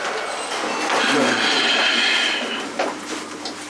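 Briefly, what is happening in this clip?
Hotel passenger lift in motion, heard from inside the car.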